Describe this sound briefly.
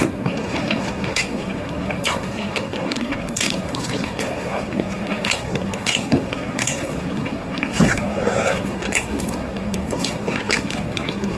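Close-miked eating of paneer in curry gravy and puri: wet chewing, biting and lip smacks, with frequent sharp mouth clicks at an irregular pace. A steady low hum runs underneath.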